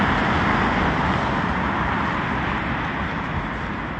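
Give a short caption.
Steady road traffic noise from cars driving along a city street, swelling a little as vehicles pass.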